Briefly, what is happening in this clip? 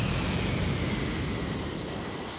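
C-17 Globemaster III's four turbofan engines running loud as the jet rolls past close by. A high whine falls steadily in pitch as it goes by, over a deep rumble.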